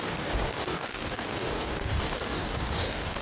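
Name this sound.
bird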